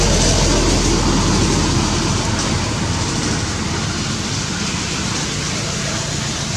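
Loud steady rumble with hiss that slowly fades, then cuts off abruptly near the end into a brief dead gap before a quieter background resumes.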